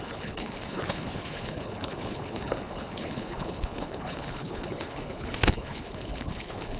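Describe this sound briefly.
Water splashing and lapping around a paddleboard on choppy sea: a steady hiss full of small crackles.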